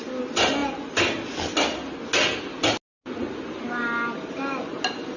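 A spoon knocking and clinking against kitchen dishes, about five sharp knocks roughly half a second apart, then one more a little before the end.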